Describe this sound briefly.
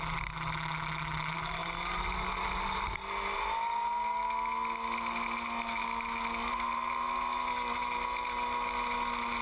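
A 2008 Yamaha R6's inline-four engine at low revs under heavy wind rush on the microphone.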